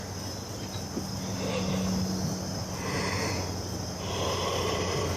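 Crickets chirring steadily over a low hum, with a man's long breathy yawn swelling up about two and a half seconds in and again about four and a half seconds in.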